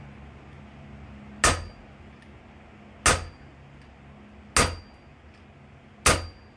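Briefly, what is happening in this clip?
Hammer blows on a hand punch driven into hot steel on an anvil, punching a hole through the forged bottle opener.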